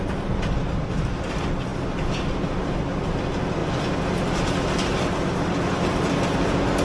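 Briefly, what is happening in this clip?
Diesel engine of a high-reach demolition excavator running steadily under load, with irregular crunching and clattering as its hydraulic jaw attachment breaks up concrete.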